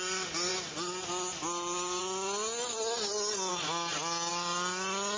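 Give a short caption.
Rovan LT305 1/5-scale RC truck's 30.5cc two-stroke gas engine running hard, its pitch climbing and falling over and over as the throttle is opened and let off through the laps, with a few brief drops toward idle.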